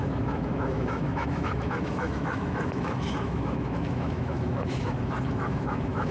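Black golden retriever panting rapidly with its tongue out, a quick even run of breaths at about three to four a second.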